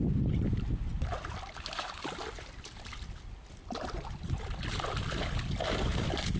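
Water splashing and sloshing as a cast net holding tilapia is drawn in through shallow water, with the fish thrashing at the surface. The splashing grows busier from about three and a half seconds in.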